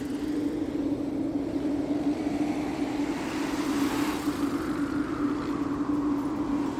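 Steady city ambience: a low rumble of distant traffic with a constant hum, starting abruptly after a brief silence and swelling slightly in the middle.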